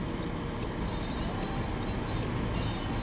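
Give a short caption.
Steady low rumble of a car's engine and tyres on a snowy road, heard from inside the cabin.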